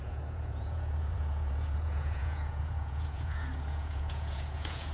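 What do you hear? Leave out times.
A steady high-pitched insect trill runs on without a break over a low steady hum.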